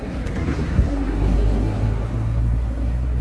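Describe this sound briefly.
A car driving past on the street.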